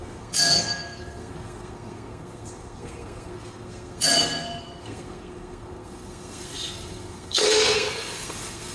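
Three single strikes on small percussion objects, a few seconds apart, each a bright clang that rings for about half a second before dying away; the last is the loudest. A faint steady hum lies beneath.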